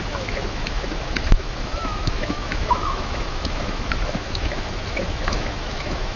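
Night ambience at a waterhole: a steady hiss with scattered short, high chirps and a brief wavering call. Two sharp clicks come a little under five seconds apart.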